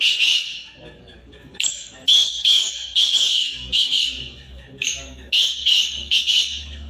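Caged black francolins calling: three bouts of loud, high, harsh notes, each bout a quick run of several notes, with short gaps between them.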